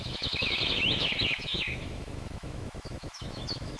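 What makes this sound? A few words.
explosion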